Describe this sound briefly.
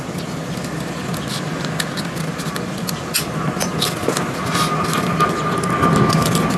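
Scissors snipping and rustling through folded paper.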